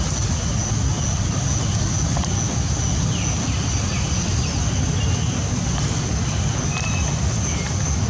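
Steady high-pitched drone of insects, one unchanging tone, over a low rumble, with a few faint ticks.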